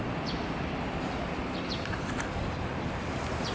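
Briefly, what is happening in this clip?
Steady outdoor background noise, like distant city traffic, with a few faint short ticks.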